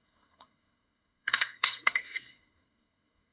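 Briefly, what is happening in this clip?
Metal spoon clinking and scraping against a steel bowl as ground coffee is scooped out: a string of short separate clinks, a few of them drawn out into scrapes.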